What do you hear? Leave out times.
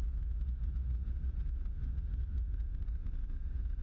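Automatic car wash machinery running overhead, a rotating cloth-strip roof brush sweeping over the car, heard as a steady, muffled low rumble.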